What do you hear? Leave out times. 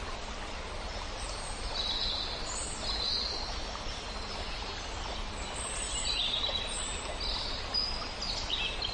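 Scattered short, high bird chirps over a steady hiss.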